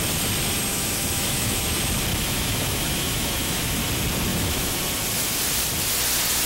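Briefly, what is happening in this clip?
Loud, steady static hiss from an analog FPV video link's receiver audio channel.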